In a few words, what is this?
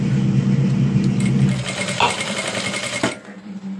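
sewing machine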